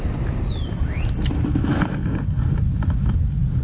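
Steady low rumble of wind buffeting the microphone, with a few sharp clicks in the first second and a half and a couple of short whistled chirps, one falling and one rising.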